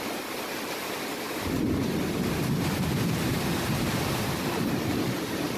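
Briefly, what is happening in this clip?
Heavy thunderstorm rain falling steadily.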